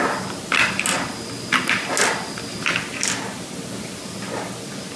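A handful of faint, sharp clicks of small magnet spheres as rings of them are taken off a stack and set down on a tabletop, quieter near the end.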